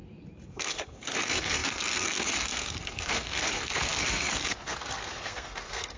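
Potting soil pouring from a plastic bag into a plastic shop-vac canister, the bag crinkling and the soil pattering in. It starts about a second in, is loudest for about four seconds, then settles to a quieter rustle.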